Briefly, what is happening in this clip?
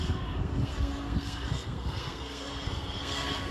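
Scale RC helicopter in Bell 222 body on an Align T-Rex 700 frame, flying.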